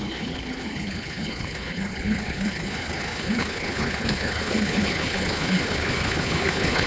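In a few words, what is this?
truck engine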